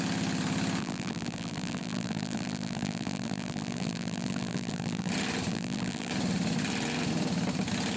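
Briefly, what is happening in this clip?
Unrestored 1928 Indian motorcycle engine running just after a cold start.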